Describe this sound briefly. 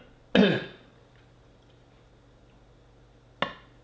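Metal fork clinking and scraping against a ceramic plate of rice.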